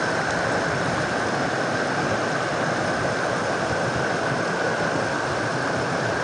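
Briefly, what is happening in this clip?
Mountain creek rushing over small rapids: a steady, even noise of running water, with a steady high tone underneath.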